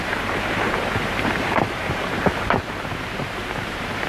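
Steady hiss of an old film soundtrack, broken by a few scattered clicks and pops, the two loudest close together in the middle.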